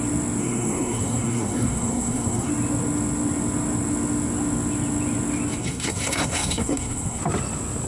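Insects chorusing outdoors: a steady, high-pitched drone. A few brief rustles come about five and a half and seven seconds in.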